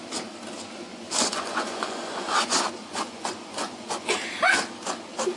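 HP inkjet printer printing a page, making a series of short whirring and clicking passes as the sheet feeds out, with a brief rising squeak near the end.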